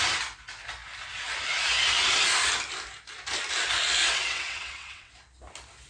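Toy-grade New Bright radio-controlled car's small electric motor and drivetrain running in several surges of a second or two as the car drives about on a wooden floor, dying away near the end. The car is underpowered, running on 5 V from a power bank instead of the roughly 9 V it was made for.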